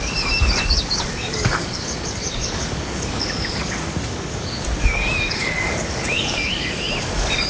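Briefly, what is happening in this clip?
Several small birds chirping and whistling over steady rural background noise.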